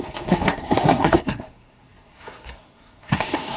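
Cardboard box and paper packaging of a diamond painting kit being opened and handled: a run of quick scrapes, taps and rustles of card for about two seconds, then a pause and a second short burst of handling.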